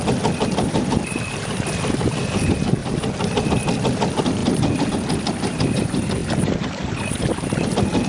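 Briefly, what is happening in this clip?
Small boat engine running with a fast, even chugging.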